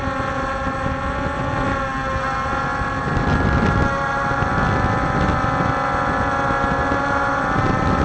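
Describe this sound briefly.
Multirotor drone's motors and propellers whining steadily, the pitch wavering now and then as it manoeuvres, with wind rumble on the microphone underneath.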